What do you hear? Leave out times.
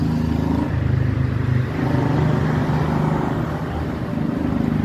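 A motor vehicle engine running steadily close by, a low hum under a wash of street noise.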